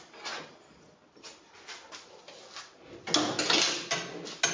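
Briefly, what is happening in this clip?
Clicking, knocking and clattering of metal parts and hand tools being worked inside a bare car door during reassembly, in irregular bursts.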